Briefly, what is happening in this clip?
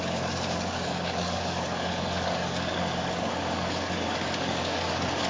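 Diesel engine of a passing river container barge running steadily, a low drone that grows slightly louder as the stern and wheelhouse come alongside.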